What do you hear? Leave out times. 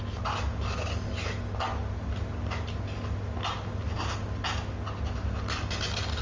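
Plastic spoon scraping and knocking inside a small paper food cup as the last of the food is scooped out.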